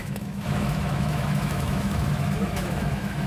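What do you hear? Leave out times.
A jakdu, a lever-style chopping blade, cutting a whole fried chicken into pieces.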